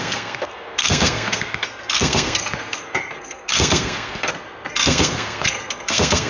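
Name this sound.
machine gun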